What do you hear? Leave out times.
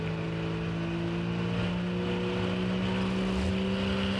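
Green Ford pickup's diesel engine pulling a weighted sled under full load.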